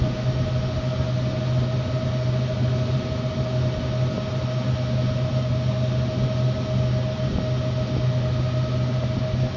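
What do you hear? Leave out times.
Steady, loud machinery drone: a low hum with a constant mid-pitched whine over it and a fainter higher tone.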